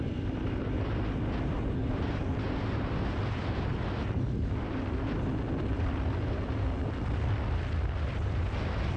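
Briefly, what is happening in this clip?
Polaris ATV engine accelerating.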